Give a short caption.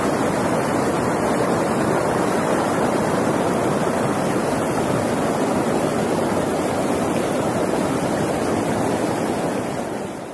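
Steady rush of fast river rapids over rocks.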